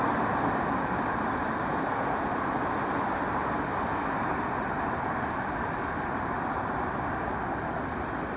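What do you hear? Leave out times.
Class 68 diesel-electric locomotive approaching slowly with its train.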